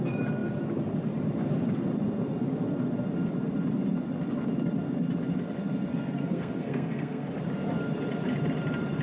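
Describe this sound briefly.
Montpellier line 3 tram gliding slowly past alongside the platform, a steady low rumble.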